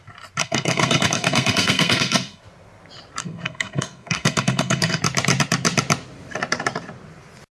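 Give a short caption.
Small metal hardware being tightened on a bearing fixture: scattered clicks and taps of a wrench and nuts.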